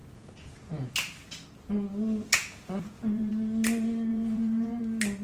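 Finger snaps keeping a slow, steady beat, about one every second and a half, while a man hums a short low note and then holds a long, steady low note from about halfway through.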